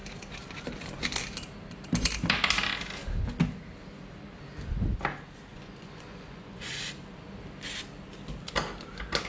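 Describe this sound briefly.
Metal clinks, taps and knocks of a steel seat mounting bracket and hand tools being worked on a workbench while the bracket is taken off a motorcycle seat base.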